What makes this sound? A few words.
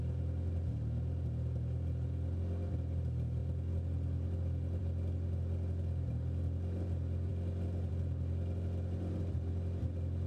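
car exhaust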